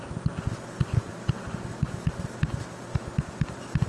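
Stylus tapping and knocking on a writing tablet during handwriting: a string of soft, irregular clicks, about three a second.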